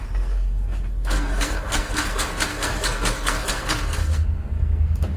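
Cessna 310's Continental engine cranked over by its starter, a fast even chugging of about five or six strokes a second that runs for about three seconds and stops without the engine catching, the sign of an engine not firing. A steady low hum comes in near the end.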